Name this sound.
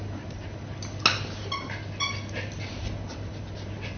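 dog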